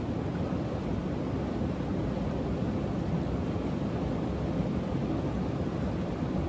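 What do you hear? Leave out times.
A river's flowing water rushing steadily past rocks, an even, unbroken sound.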